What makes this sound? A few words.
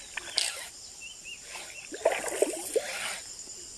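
lure splash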